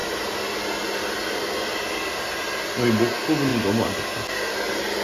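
Hair dryer blowing steadily with a faint even hum, drying a wet kitten's fur.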